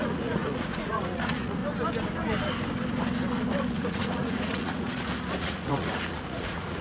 Szklarska Poręba, Poland - (896) Train ride
Binaural recording of a train ride from Szklarska Poręba Huta -> Szklarska Poręba Górna.
Recorded with DPA 4560 on Sound Devices MixPre-6 II.
17 February 2022, 14:15